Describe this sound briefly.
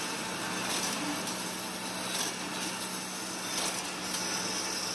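Cold-rolling ribbed wire drawing and straightening-cutting line running: steel wire being rolled into 4.8 mm ribbed wire and fed through the straightener, a steady, loud mechanical clatter and hum.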